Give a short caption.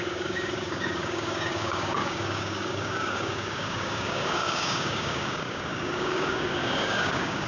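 Steady road-traffic noise.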